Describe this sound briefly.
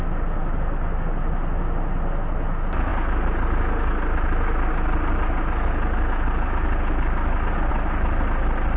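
Iveco Daily truck's diesel engine idling steadily, heard from under the truck.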